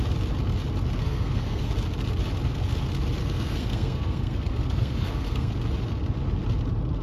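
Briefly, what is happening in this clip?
Steady low rumble of a car on the road, with a hiss of rain on the car that swells and fades now and then.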